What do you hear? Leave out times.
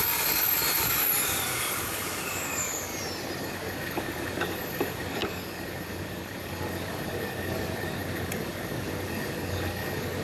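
Electric slot-cutting machine for Lamello Clamex P connectors, cutting slots in a melamine-faced particleboard panel.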